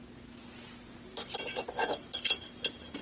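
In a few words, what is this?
pistol parts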